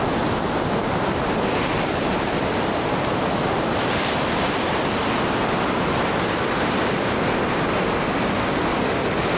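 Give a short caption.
Sea surf breaking and washing up a pebbly sand beach: a continuous rushing noise of waves with no pauses, swelling slightly now and then.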